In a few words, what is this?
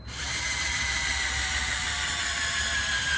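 power drill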